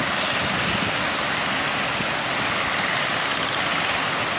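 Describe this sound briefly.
Breaking sea surf: a steady, even rush of waves.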